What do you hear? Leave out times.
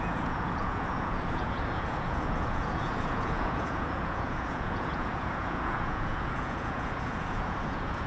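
Outdoor ambience at a football training pitch.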